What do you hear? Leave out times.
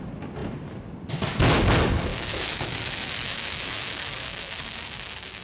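Aerial fireworks shells bursting.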